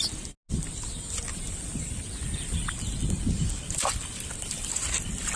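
Wading steps sloshing through shallow water in a flooded rice field, with wind rumbling on the microphone. The sound cuts out for a moment just under half a second in, and a single sharp click comes about three and a half seconds in.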